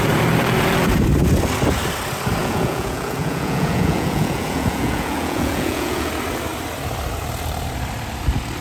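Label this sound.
drone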